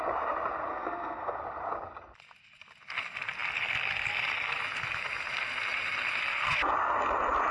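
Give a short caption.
Wind rushing over a chest-mounted camera's microphone with road noise as an electric drift trike rolls over asphalt.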